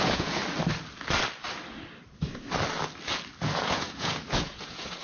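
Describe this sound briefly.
Plastic bubble-wrap packing crinkling as it is grabbed and pulled out of a cardboard box, in a series of irregular bursts.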